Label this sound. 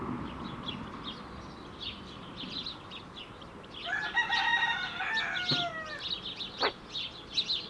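duckling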